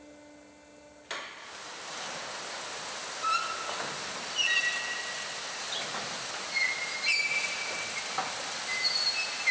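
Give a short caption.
Crate stacking and destacking line moving a layer of plastic crates onto its conveyor table: a low machine hum.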